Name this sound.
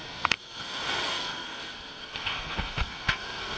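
surf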